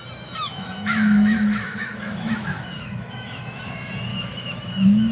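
Crows cawing, a quick run of about four harsh caws a second or so in, with faint higher bird chirps. A low hum sounds under the caws and swells again near the end.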